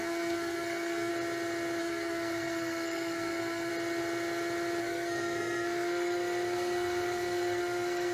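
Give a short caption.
Honda Magna V4 motorcycle cruising at a steady highway speed, heard from its handlebars. Its engine gives a steady whine that holds one pitch, over constant wind noise.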